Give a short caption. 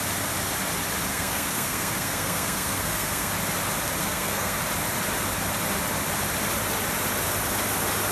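Combine harvester with a MacDon draper header running steadily under load while cutting oilseed rape: a continuous machine drone with a steady low hum.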